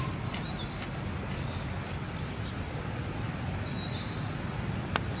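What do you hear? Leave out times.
Outdoor ambience: a steady low background hum with several short, high bird chirps.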